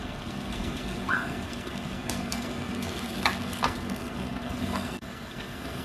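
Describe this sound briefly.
Frozen sliced pork belly and sausages sizzling on a hot grill plate, with a few sharp clicks of metal tongs against the meat and plate.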